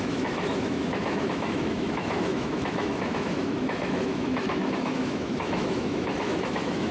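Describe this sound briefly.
A Renfe train rolling past at steady speed, its wheels clicking rapidly and evenly over the rail joints above a steady running rumble.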